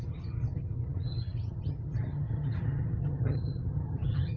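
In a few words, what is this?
canary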